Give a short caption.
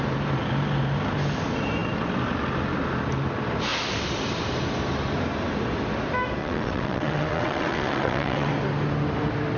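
Steady city street traffic as trolleybuses and cars pass close by.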